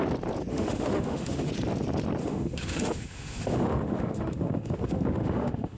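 Mountain bike rolling fast over sandstone slickrock: wind buffeting the camera microphone over the rumble of knobby tyres on the rock, with frequent clicks and knocks from the bike rattling over the bumps.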